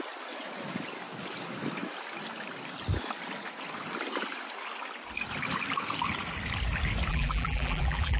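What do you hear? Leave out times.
Water trickling and splashing steadily in a small garden stream.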